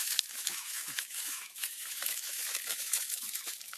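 Fresh green leaves being crumpled, torn and rustled by hand and pushed into a green bamboo tube: a continuous run of crackles and small snaps.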